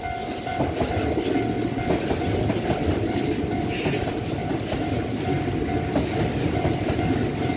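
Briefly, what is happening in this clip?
Kintetsu 22000/22600-series electric limited express train passing close by, its wheels running loudly over the rails.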